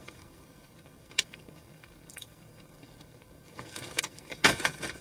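Someone chewing a crunchy seed cracker: a few faint, scattered crunches, then a denser run of crackles about three and a half to four and a half seconds in.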